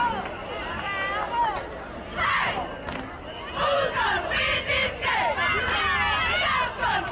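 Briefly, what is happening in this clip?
A group of cheerleaders shouting a cheer together, many voices at once in rhythmic calls.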